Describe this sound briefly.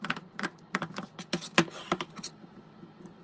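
Kitchen food-prep sounds: irregular clicks and taps of a knife cutting soft cubed meat on a plastic cutting board, with packaging being handled and utensils knocking against a ceramic bowl.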